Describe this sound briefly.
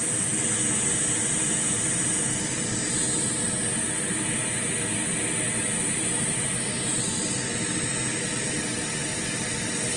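Steady hiss-like test noise played loud through a newly built loudspeaker cabinet while the system is measured and tuned.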